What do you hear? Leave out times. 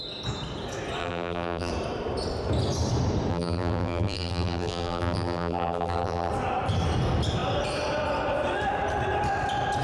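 Basketball being dribbled on a wooden court, with repeated sharp bounces echoing in a large hall, mixed with players' shouts.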